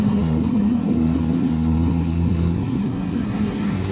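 Diesel engine of an intercity economy bus running as it drives past close by: a steady low drone that eases a little near the end as the bus moves away.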